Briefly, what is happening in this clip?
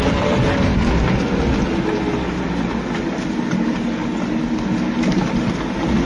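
Suzuki Jimny's 1.5-litre four-cylinder petrol engine pulling along a rough dirt track, heard inside the cabin, its revs rising and falling with the terrain.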